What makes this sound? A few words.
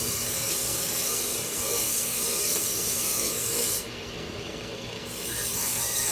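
power tool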